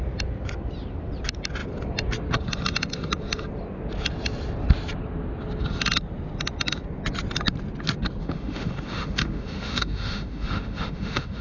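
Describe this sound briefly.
Handling noise from a baitcasting rod and reel being worked.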